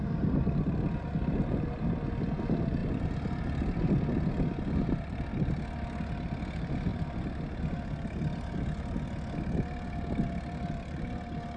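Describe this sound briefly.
1939 Fordson tractor's four-cylinder engine running steadily under load as it pulls a trailed plough through stubble.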